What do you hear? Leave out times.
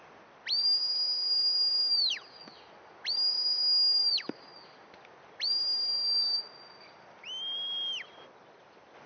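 A shepherd's whistled commands to a working Border Collie. First comes a run of long, level, high whistle blasts, one of them lower in pitch.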